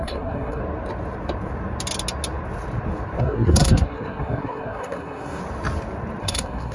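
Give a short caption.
Light metallic clicks and scrapes of a replacement lambda (oxygen) sensor and its wire being worked by hand into the exhaust.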